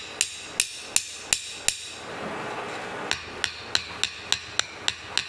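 Tyre stud samples on the tips of rods tapped repeatedly on an asphalt slab, a demonstration of how much noise the studs make. Seven sharp clicks about three a second, a pause of about a second and a half, then a quieter, slightly faster run of clicks.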